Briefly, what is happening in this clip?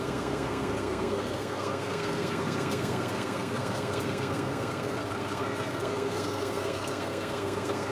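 Marinated chicken leg pieces deep-frying in a large kadai of hot oil: a steady sizzle and bubbling, sprinkled with fine crackles.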